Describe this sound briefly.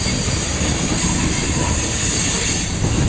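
Covered hopper cars of a grain train rolling past, a steady heavy rumble of steel wheels on rail with faint high wheel squeal coming and going.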